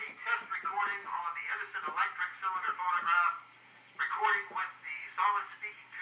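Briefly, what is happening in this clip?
A man's voice played back acoustically from a freshly cut, lead-free black wax cylinder on an Edison electric cylinder phonograph, through a Model C reproducer and a witch's hat horn. It sounds thin and telephone-like, cut off at the top and bottom.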